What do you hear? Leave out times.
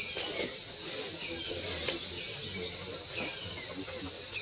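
Forest ambience: a steady high-pitched insect drone.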